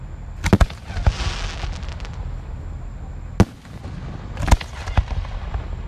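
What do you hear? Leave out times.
Aerial firework shells bursting.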